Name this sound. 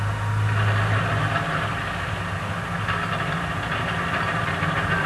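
tractor engine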